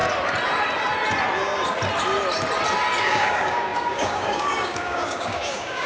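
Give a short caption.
Basketball game sound in an arena: a basketball dribbled on the hardwood court amid steady crowd chatter and players' voices.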